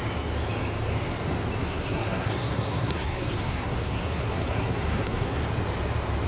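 Small twig fire just catching, with scattered faint crackles and ticks over a steady low rumble.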